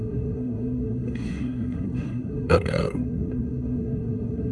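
Steady low hum inside a car, with a person's brief throat sound, burp-like, about three seconds in and a couple of soft rustles before it.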